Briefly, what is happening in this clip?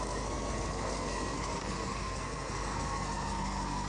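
Detroit Diesel 8.2-litre V8 diesel engine of a 1985 Chevrolet C70 truck idling steadily.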